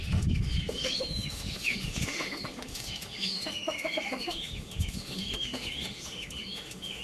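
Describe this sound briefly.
Domestic chickens, a rooster and a hen, clucking, with many short high chirps throughout and occasional low thumps.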